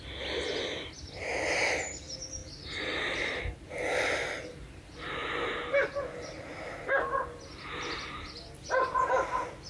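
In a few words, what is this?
breathing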